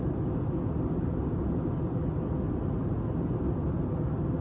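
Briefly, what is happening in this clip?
Steady cabin noise inside an Airbus A321neo in flight, heard from a seat over the wing: the low, even rush of its Pratt & Whitney PW1100G geared turbofan engines and the airflow over the fuselage, with a faint steady hum.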